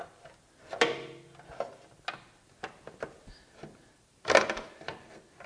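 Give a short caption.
Aftermarket motorcycle chin spoiler being handled and pressed onto its mounting grommets: scattered knocks and clicks.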